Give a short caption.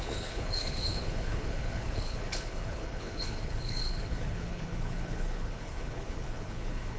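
Sangi Railway 101-series electric train running, heard on board: a steady rumble of wheels and traction motors.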